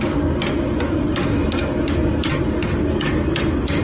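Plastic nut being spun by hand onto the threaded plastic shank of a toilet fill valve under the tank: a run of light, irregular clicks, about three a second.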